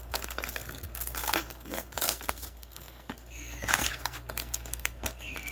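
Foil-wrapped trading-card packs and thin cardboard mini boxes being handled and opened: a steady run of crinkling and rustling made of many short crackles. Two brief high squeaks come about three and five seconds in.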